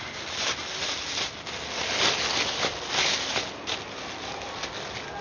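Thin plastic bag crinkling and rustling as it is handled and opened by hand, in irregular bursts that are busiest around the middle.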